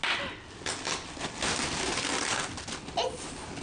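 Plastic packing crinkling and rustling as it is pulled out of a cardboard box, with a sharp snap just after the start, another about a second in, and a dense run of crinkling in the middle.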